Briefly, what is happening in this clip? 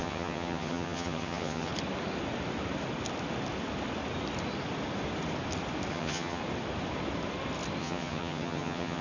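Steady rushing outdoor noise with scattered light clicks and clinks as a cast net is handled and its sinkers knock together.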